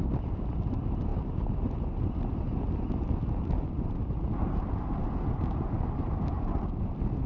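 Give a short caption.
The side exhaust of a 2011 Mercedes-Benz G55 AMG's supercharged V8 at steady highway cruise, heard through heavy wind rushing over an outside-mounted microphone.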